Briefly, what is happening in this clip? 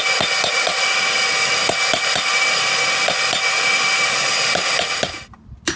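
Hammer blows on steel, shaping a piece of metal.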